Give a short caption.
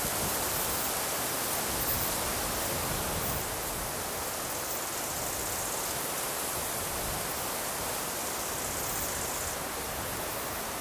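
A steady rushing noise of outdoor ambience.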